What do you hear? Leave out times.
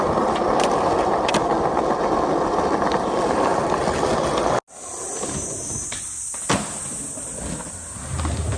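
Skateboard wheels rolling over stone paving: a steady grinding rumble broken by scattered sharp clicks.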